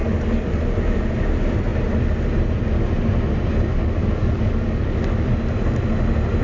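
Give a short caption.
Claas Lexion 770 combine harvester running under load while cutting grain, heard from inside the cab: a loud, steady drone of engine and threshing machinery.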